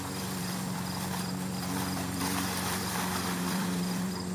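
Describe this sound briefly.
An engine running steadily in the background, a low hum on several held pitches. Faint insect chirping pulses evenly over it.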